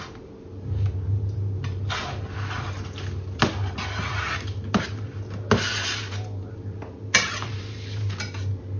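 Chopped ham being scraped off a plastic cutting board into the Instant Pot's inner pot with a knife, making short scraping sounds and several sharp knocks of metal on the pot, over a steady low hum.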